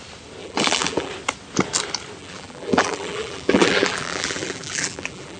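Footsteps crunching and snapping over dry grass and brittle driftwood: a handful of uneven steps with cracks of twigs underfoot.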